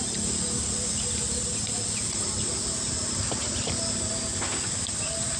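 Steady high chirring of crickets over a low rumble, with a few small sharp clicks and mouth sounds from grilled fish being picked apart by hand and chewed.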